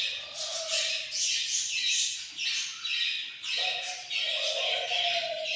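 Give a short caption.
A brood of budgerigar chicks, about 19 days old, chirping rapidly and almost without pause.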